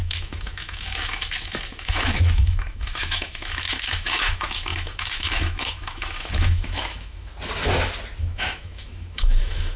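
Trading-card pack wrapper crinkling as it is torn open and peeled off the stack of cards, with short crackles throughout and cards being handled.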